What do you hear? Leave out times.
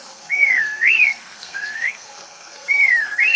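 Mount Victoria babax calling.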